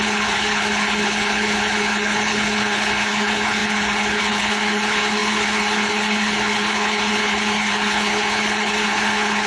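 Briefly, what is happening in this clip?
Chefman personal blender running steadily, blending jackfruit pieces and water into a smoothie.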